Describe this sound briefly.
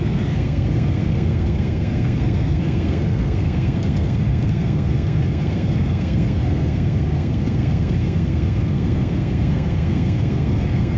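Steady low cabin noise inside a Boeing 777-300ER: its GE90-115B engines and the airflow over the fuselage, heard as a constant rumble through the cabin.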